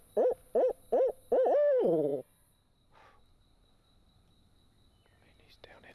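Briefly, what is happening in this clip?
Barred owl hooting close by.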